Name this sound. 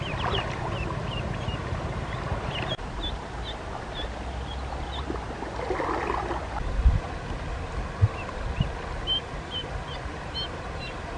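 duckling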